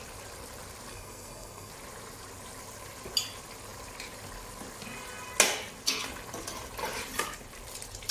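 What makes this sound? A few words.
cooking pot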